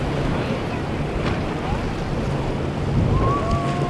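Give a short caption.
Rigid inflatable boat passing at speed: its engine a steady low hum under the rush of water off the hull, with wind buffeting the microphone.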